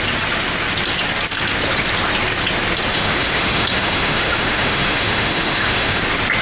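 Steady rain hiss with scattered drop ticks.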